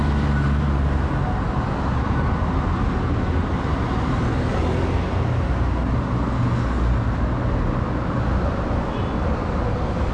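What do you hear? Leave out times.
Steady road traffic on a city street: cars and other motor vehicles passing, a continuous low rumble of engines and tyres.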